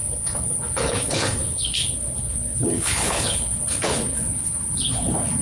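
Scattered light knocks and rustles of objects being handled in a pickup truck bed, with a few short chirps and a steady high-pitched whine in the background.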